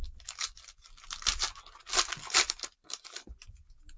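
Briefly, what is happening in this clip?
Plastic cello wrappers on Panini Mosaic trading-card packs being torn open and crinkled by gloved hands.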